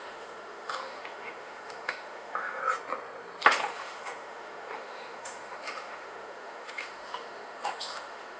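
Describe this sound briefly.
Edamame being eaten: pods squeezed between the teeth and the beans chewed, giving faint, irregular clicks and squishy smacks.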